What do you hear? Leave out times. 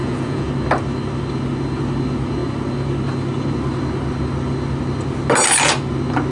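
Metal hand tools clinking on a wooden workbench.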